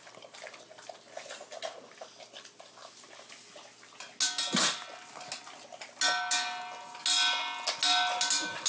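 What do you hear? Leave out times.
Dogs eating raw chicken from stainless-steel bowls: small chewing and licking sounds.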